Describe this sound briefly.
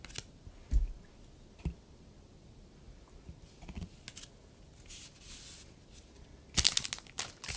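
Magic: The Gathering cards being handled: soft slides and sharp taps as the cards are flipped one at a time.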